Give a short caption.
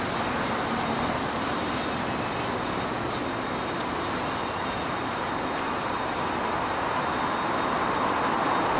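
Steady hum of distant city road traffic.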